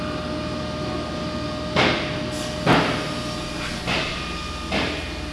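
Four scuffing knocks about a second apart, the second the loudest, as someone climbs into a bare steel-tube aircraft fuselage onto its plywood floor, over a steady background hum.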